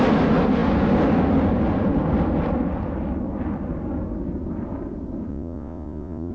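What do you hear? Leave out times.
JCB 3DX backhoe loader's diesel engine running under load as its front bucket tips sand into a tractor trolley.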